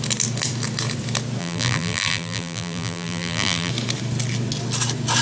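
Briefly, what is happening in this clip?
Duct tape being handled.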